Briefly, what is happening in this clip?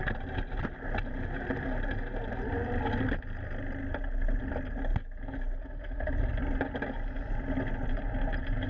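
Odes 400 ATV engine running steadily as the quad pushes through broken ice and slush, with ice chunks knocking against the machine throughout.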